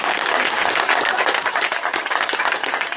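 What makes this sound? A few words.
applause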